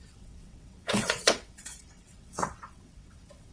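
Small pine wood blocks being handled and pressed together: a few faint short knocks and scrapes about a second in, again near two seconds and near three seconds, with near silence between.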